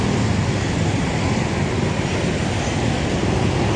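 Steady rushing outdoor noise with a low rumble, without any distinct events.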